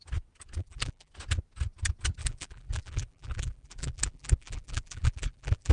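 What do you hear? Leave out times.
Keycaps being pulled one after another off a Tecware Phantom mechanical keyboard with a keycap puller: a fast, irregular run of plastic clicks and clacks as each cap pops off its switch stem.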